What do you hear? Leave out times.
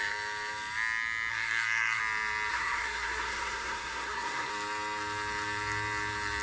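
Custom-assembled cordless hair clipper with a brushless motor, running with a steady hum.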